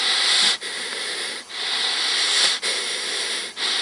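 A steady, breathy hiss broken by short gaps about once a second.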